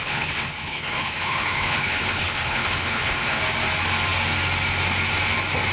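Sawmill bandsaw running with a steady low hum, getting louder about one and a half seconds in as the blade cuts through a large timber slab.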